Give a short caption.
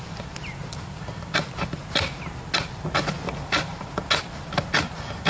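Knife working a dry stick of firewood into kindling.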